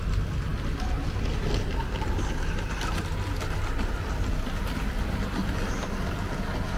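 Model train running along the track of a model railway layout: a steady rumble of motor and wheels on the rails, with faint light clicks.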